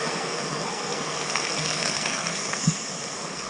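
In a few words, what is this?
train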